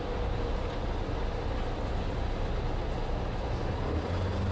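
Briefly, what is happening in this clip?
Cabin sound of an MCA Marathon coach under way: its rear-mounted GM/Detroit Diesel Series 60 14-litre six-cylinder turbo diesel running with a deep, steady drone, heard from the passenger seats.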